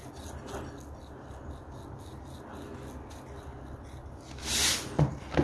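Salt shaken from a canister onto a bowl of boiled potatoes, heard as faint scattered ticks of grains. Near the end there is a short hiss, followed by two light knocks.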